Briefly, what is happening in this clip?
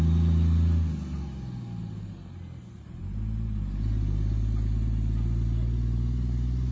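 Heavy truck's diesel engine running steadily.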